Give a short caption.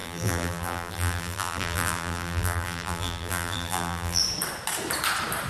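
Table tennis ball being hit back and forth in doubles rallies: quick sharp clicks of the ball off bats and table, with short high squeaks in between.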